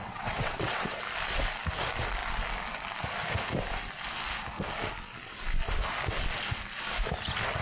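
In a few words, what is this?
footsteps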